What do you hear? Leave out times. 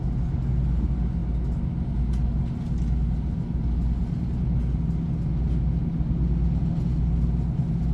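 Cabin sound of a British Rail Class 156 Super Sprinter diesel multiple unit under way, heard from inside the passenger saloon: the underfloor Cummins diesel engine runs with a steady hum over wheel-and-rail rumble.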